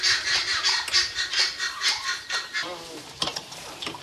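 Hydraulic floor jack being pumped by its long handle while lifting a Range Rover Evoque, giving a quick, even run of squeaks and clicks, about four a second, that thin out in the second half.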